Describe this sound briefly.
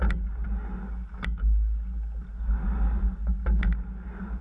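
Sculling boat being rowed at a steady pace.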